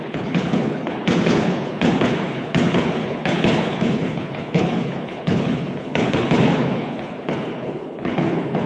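Flamenco footwork (zapateado): heel and toe strikes of dance shoes on the platform, in quick irregular runs of sharp taps and thuds with a short echo after each.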